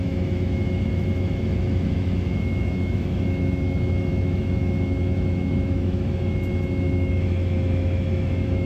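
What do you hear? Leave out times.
Cabin noise of an Embraer 190 jet.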